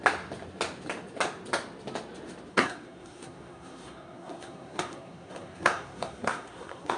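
Footsteps going down concrete stairs: a run of sharp, uneven steps, about two a second, with a few louder ones near the start and the end.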